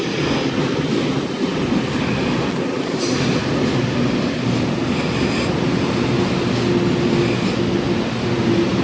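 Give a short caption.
Sydney Trains double-deck electric train pulling into an underground platform, with a steady low rumble of wheels and motors.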